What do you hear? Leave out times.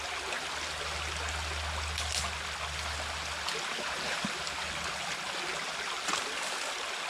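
Water flowing steadily through a beaver dam, with a few short, sharp clicks now and then.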